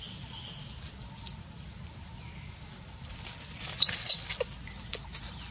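Dry leaves crackling and rustling as macaques move about in leaf litter, with a short burst of loud, sharp crackles about four seconds in, over a steady low rumble.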